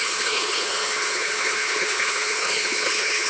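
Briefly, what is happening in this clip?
Ryobi PCL735 18V cordless 6-gallon wet/dry vacuum running on its high setting, sucking water up the hose: a steady motor whine over rushing air.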